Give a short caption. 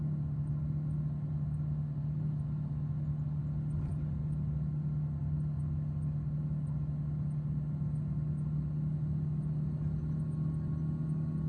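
A moving road vehicle heard from inside its cabin: a steady engine hum over road rumble.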